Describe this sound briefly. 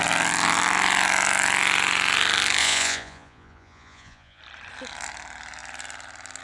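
Straight-piped 6.0 Vortec V8 of a lifted 2000 GMC Sierra 2500 running and revving as the truck drifts through snow.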